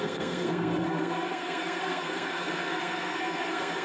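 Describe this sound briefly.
Carrier 92% condensing gas furnace lighting off.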